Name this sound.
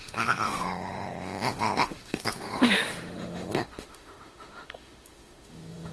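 dog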